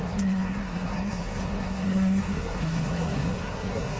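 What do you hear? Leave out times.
Escorts Digmax backhoe loader's diesel engine running under hydraulic load while the backhoe digs, its pitch and level shifting as the arm works.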